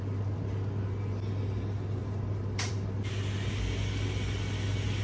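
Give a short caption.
Steady low mechanical hum with a faint hiss.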